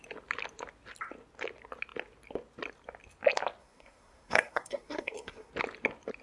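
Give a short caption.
Close-miked chewing of a mouthful of raw honeycomb with tapioca pearls.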